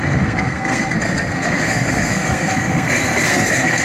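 ALCO 251-engined diesel-electric locomotive GRU-20-5002 running as it pulls an arriving passenger train past close by, with wheels rolling over the rails. A steady high whine sits over the engine noise.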